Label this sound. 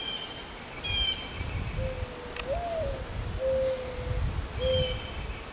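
mourning dove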